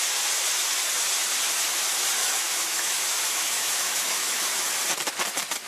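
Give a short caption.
Spark fountains on a castillo fireworks tower hissing steadily as their frames spin.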